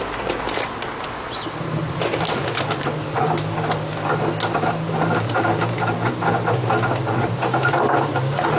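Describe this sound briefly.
LG F1222TD direct-drive washing machine tumbling a rinse load slowly.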